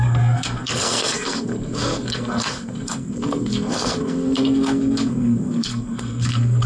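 Close-miked eating sounds: wet chewing, lip smacks and finger-licking clicks as two people eat chicken sinigang and rice by hand. A low hum is held for a couple of seconds around the middle.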